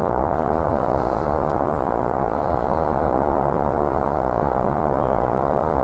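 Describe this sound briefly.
Steady outdoor background noise: an even, unbroken rumble with no distinct events.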